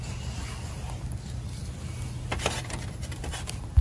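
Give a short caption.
Small fire of dry twigs crackling in a folding sheet-metal fire stand, with a few sharp clicks and knocks as sticks are laid onto it, over a low steady rumble.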